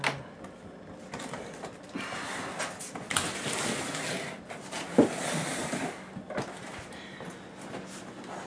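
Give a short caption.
Cardboard box and foam packing inserts scraping and rustling as a boxed all-in-one computer is slid and worked out of its carton, in several long swells with a few sharp knocks.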